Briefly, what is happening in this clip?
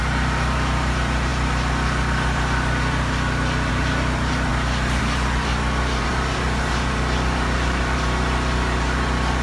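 Steady low hum of a generator running, its level constant throughout.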